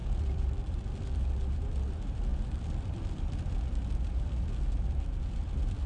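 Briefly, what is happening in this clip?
A car driving on a wet road, with a steady low rumble of road and tyre noise.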